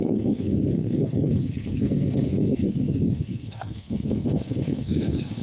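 Insects buzzing in a steady, high-pitched drone over an uneven low rumble.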